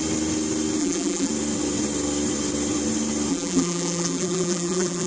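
Freshly rebuilt three-rotor rotary engine of a Mazda RX-7 FD3S idling steadily while its idle is set at the throttle body with a screwdriver; the idle note steps down about three and a half seconds in.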